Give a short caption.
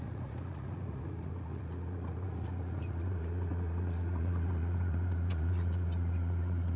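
Heavy diesel engine of earth-moving machinery running with a steady deep hum, easing off briefly a few times, with scattered light clanks over it.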